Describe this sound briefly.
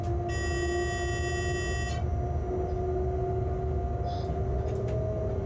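Locomotive cab noise while running: a steady low rumble with a motor whine that slowly rises in pitch, and a few short clicks from the track.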